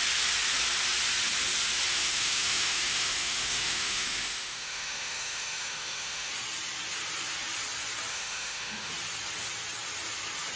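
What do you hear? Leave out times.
Sliced bell peppers and onions, carrying some moisture, dumped into hot grapeseed oil in a steel discada.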